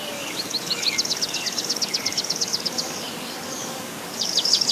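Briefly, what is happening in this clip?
Marsh ambience.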